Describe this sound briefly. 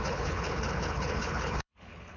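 Class 35 Hymek diesel-hydraulic locomotive's engine running close by, heard in several short clips that cut off abruptly one after another, with a steady whine over the engine in some of them.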